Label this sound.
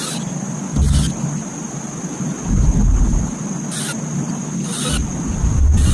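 cordless drill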